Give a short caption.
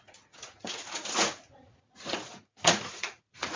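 Rustling and handling noises as purchases are rummaged through: several short rustles with brief gaps.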